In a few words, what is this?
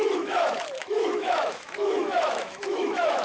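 crowd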